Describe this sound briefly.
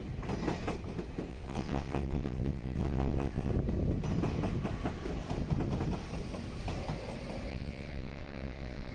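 A TGV passenger train passing on the tracks.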